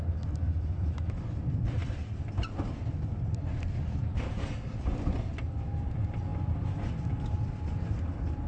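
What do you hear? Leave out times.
Tram running along a single track, heard from inside the cab: a steady low rumble of wheels on rail with irregular sharp clacks over rail joints.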